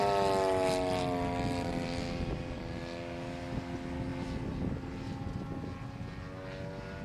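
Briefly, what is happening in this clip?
Engine and propeller of a quarter-scale radio-controlled P-51 Mustang model droning in flight.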